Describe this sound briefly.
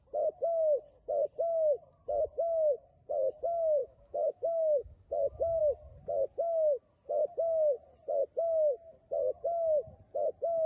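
Spotted dove cooing.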